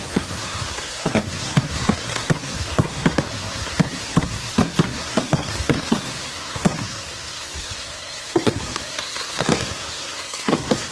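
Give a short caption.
Aerial fireworks in a rapid barrage.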